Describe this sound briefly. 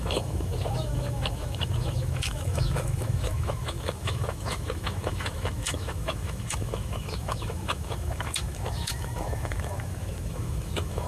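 Close-miked eating sounds: chewing with wet lip smacks and frequent sharp mouth clicks as chicken neck adobo and rice are eaten by hand. A steady low hum sits underneath.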